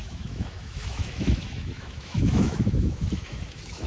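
Wind buffeting the phone's microphone in irregular low gusts, strongest about two and a half seconds in.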